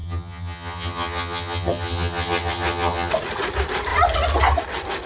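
Poultry feed pouring into a feeder, a rapid rattling clatter that starts about half a second in.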